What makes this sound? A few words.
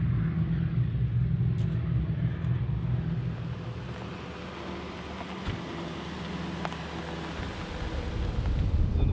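armoured vehicle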